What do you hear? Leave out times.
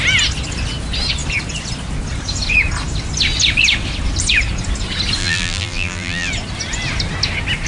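Buffalo bawling: three drawn-out calls.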